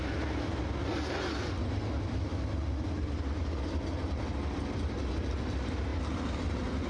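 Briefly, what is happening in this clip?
A field of dirt late model race cars with GM 602 crate V8 engines running around the track in a steady, loud, continuous drone.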